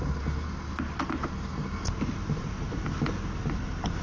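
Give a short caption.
Scattered clicks and knocks of parts and hand tools being handled, over a steady low rumble.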